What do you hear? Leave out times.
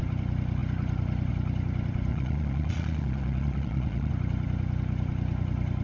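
A small tractor engine idling steadily.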